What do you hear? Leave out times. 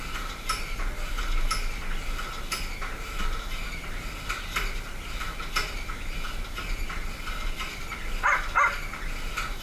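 Jump rope skipping on a gym floor, its light ticks faint under a steady outdoor chirring.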